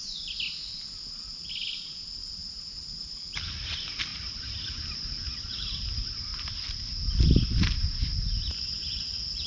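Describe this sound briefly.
Steady high-pitched insect chorus.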